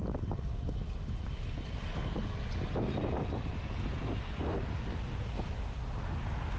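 Wind buffeting the microphone of a bicycle-mounted camera while riding. Through it comes the clatter of the bike jolting over wet brick paving, many short knocks.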